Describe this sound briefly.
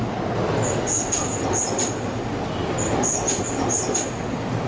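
Electric commuter train running past the platform at a steady speed: a continuous rumble.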